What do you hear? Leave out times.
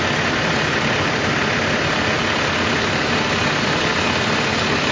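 A vehicle engine idling steadily under a constant hiss.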